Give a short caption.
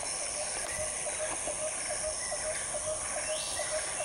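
Dry-bush ambience: a steady high-pitched insect drone, with birds calling over it in many short, repeated notes.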